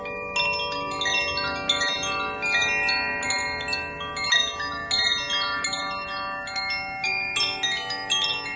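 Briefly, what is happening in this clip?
Wind chimes jingling without a break, with many high metal tones struck in quick clusters and ringing over one another.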